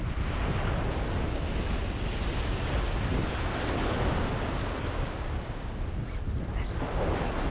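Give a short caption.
Ocean surf washing up a sandy beach.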